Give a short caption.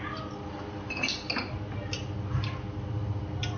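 Chopsticks and a metal spoon clicking and clinking against ceramic bowls and a plate as food is picked up, a scattering of light, separate clicks.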